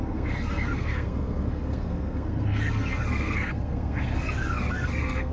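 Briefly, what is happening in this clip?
Steady low machinery hum from a ship anchored nearby, with birds singing in short warbling bursts over it.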